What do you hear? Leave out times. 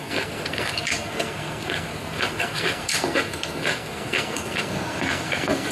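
Close-up eating sounds: crunchy bites and chewing, with many sharp, irregular clicks of chopsticks against a small bowl and plate.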